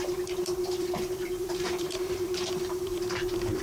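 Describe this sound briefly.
Small scattered clicks and taps of metal parts as a diesel engine's starter motor is handled and reassembled by hand, over a steady hum.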